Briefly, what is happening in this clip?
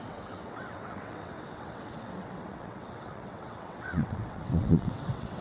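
GAUI 330X-S quadcopter flying high overhead: a faint steady high whine from its electric motors and propellers.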